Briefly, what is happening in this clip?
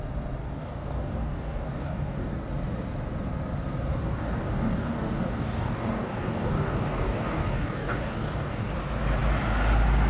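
Metre-gauge 2-10-2 steam tank locomotive 99 7232-4 standing in steam.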